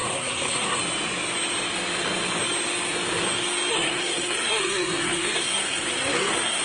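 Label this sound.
hand mixer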